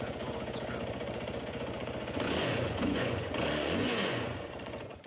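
Yamaha WR450's freshly rebuilt single-cylinder four-stroke engine idling, then blipped twice, revving up and falling back each time, before it stops near the end.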